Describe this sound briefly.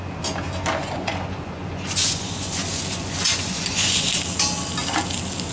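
Abalone in its shell sizzling on a hot steel teppanyaki griddle, with clicks and scrapes of a metal spatula.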